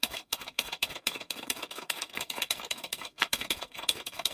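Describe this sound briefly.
Ratchet spanner clicking as it undoes the large rusted nut on a classic Mini rear subframe trunnion. The clicks start sparse and come faster and faster as the nut frees up and spins off more easily.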